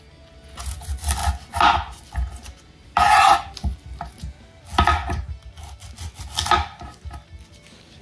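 Cauliflower being cut into florets with a serrated knife on a wooden cutting board: three sharp knocks of the blade on the board, with crunching and rustling of the florets between them.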